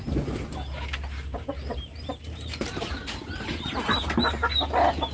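Native chickens clucking, with many short, high chirps over them, growing busier and louder about four seconds in.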